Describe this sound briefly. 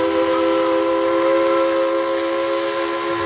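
Steam locomotive's chime whistle blowing one long, continuous blast of several tones sounding together, over the hiss of steam.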